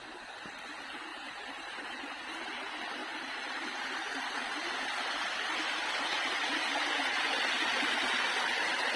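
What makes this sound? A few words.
flowing water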